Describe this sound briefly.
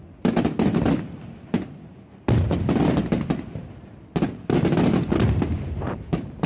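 Aerial fireworks shells bursting in rapid succession.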